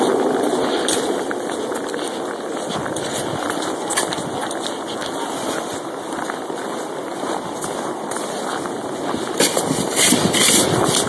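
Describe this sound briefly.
Footsteps through deep snow with a steady rush of wind on the microphone.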